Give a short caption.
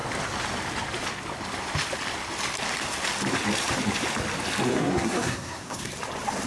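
Water sloshing and splashing as men wade through flooded timber and push an aluminum johnboat along.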